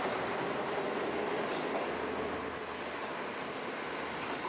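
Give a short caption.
KiHa 54 diesel railcar pulling away from a station platform: its diesel engine is running under load and its wheels are rolling on the rails, with the sound gradually fading as the car moves off.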